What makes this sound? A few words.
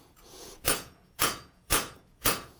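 hammer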